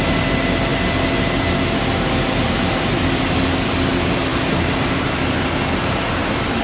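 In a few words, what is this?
lathe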